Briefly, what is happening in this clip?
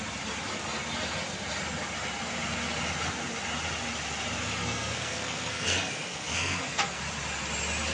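Heavy trucks and other vehicles climbing a steep hairpin bend, their engines running under load.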